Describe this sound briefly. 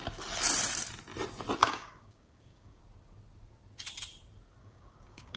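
Hands handling small plastic toys and containers: scattered bursts of crinkling, rustling and scraping with sharp clicks.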